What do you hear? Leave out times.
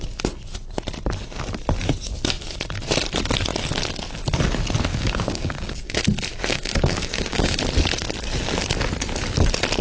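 Blocks of gym chalk (magnesium carbonate) being squeezed and crumbled by hand: dense, crisp crunching and crackling as the blocks break into pieces. There are a couple of brief pauses.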